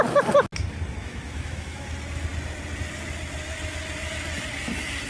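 A flamingo honking in a quick run of short, goose-like calls that cut off abruptly about half a second in, followed by steady, fainter background noise with a low rumble.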